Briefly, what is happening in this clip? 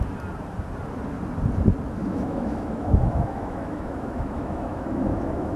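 Jet noise from Blue Angels F/A-18 Hornets passing overhead in formation.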